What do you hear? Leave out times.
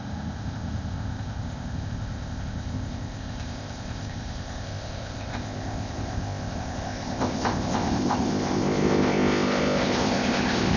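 Steady running of diesel locomotive engines.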